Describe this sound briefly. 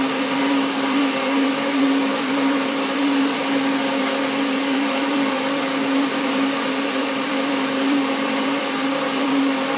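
Countertop blender running at high speed, blending a smoothie of arugula, blueberries, avocado, dates, cacao and water.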